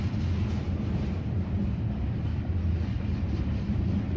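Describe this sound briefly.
Freight train cars of tank cars and covered hoppers rolling slowly past, a steady rumble of steel wheels on the rails.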